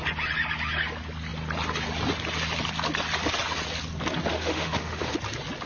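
A hooked fish thrashing and splashing at the water's surface beside a kayak, in irregular bursts of splashing over a steady low hum.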